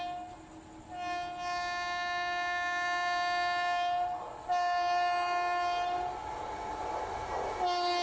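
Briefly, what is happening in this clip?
Passenger coaches of an express train passing at high speed.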